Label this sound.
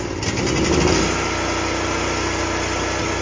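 sawmill engine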